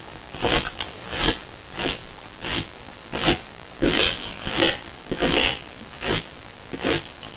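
A small brush swished repeatedly through a patch of craft fur to brush the fibres back: about a dozen short strokes, roughly one every two-thirds of a second, loudest in the middle.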